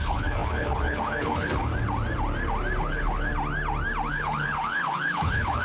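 Emergency vehicle siren in a fast yelp, its pitch rising and falling about four times a second, over a low vehicle rumble.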